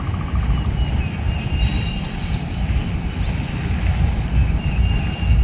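Outdoor ambience by a pond: a steady low rumble of wind on the microphone, with a short run of rapid high chirps about two seconds in and a faint trill at the start.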